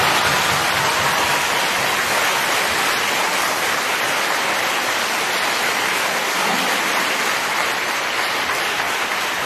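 Audience applauding steadily; the clapping eases slightly toward the end.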